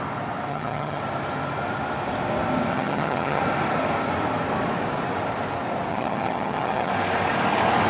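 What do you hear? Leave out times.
Fire engine siren wailing, each cycle a quick rise in pitch and a slow fall.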